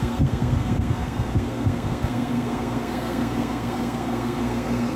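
Portable dehumidifier running: a steady fan and motor hum, with a few soft low thumps in the first two seconds.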